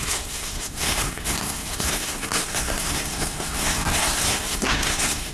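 Clear plastic bag crinkling and rustling as hands work a belt bag out of it, with a few sharp crackles about two and a half and four and a half seconds in.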